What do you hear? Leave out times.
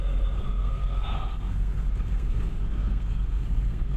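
Steady low rumble of a car's engine and tyres on the road, heard from inside the moving car's cabin.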